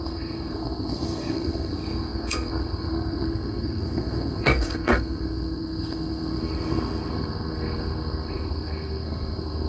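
Steady high-pitched insect chorus, likely crickets, over a faint low hum. There is a light tick about two and a half seconds in, and two loud sharp clicks close together around the middle.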